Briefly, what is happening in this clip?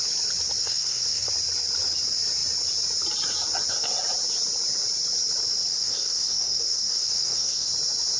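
Crickets chirping steadily in a high, unbroken trill.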